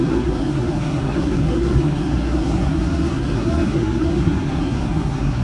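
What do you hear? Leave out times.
A diesel truck engine, the tow truck's 6.6 L Duramax, idling steadily under a constant whine.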